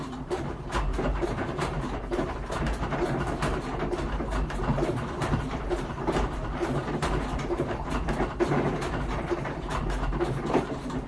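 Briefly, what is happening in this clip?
Washing machine running, its drum turning with a steady low hum under a dense patter of small clicks and knocks.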